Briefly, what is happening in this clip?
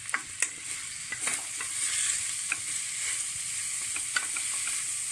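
Sliced onions sizzling as they hit hot coconut oil in a pressure cooker and fry, with a steady hiss that starts at once. A wooden spatula stirring them knocks and scrapes against the pan now and then.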